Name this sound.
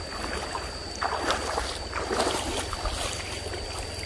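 water splashing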